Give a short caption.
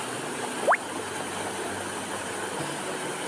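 Stream water rushing and splashing over rocks in a waterfall's small cascades, a steady, unbroken rush.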